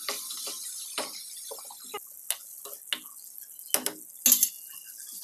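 Tomato masala sizzling and bubbling in oil in a wok while a spatula stirs it, scraping and tapping against the pan in a string of short clicks and knocks, with two louder knocks about two-thirds of the way through.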